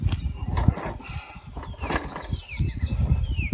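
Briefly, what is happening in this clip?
Wind buffeting the microphone with a low rumble, and a few knocks as a heavy wooden 4x4 post is handled and set down on the table.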